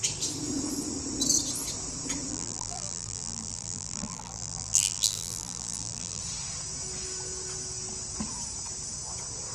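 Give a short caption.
Steady high-pitched shrill of a chorus of insects, several tones held together without a break.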